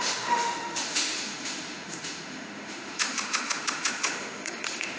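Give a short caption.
Dogs at play.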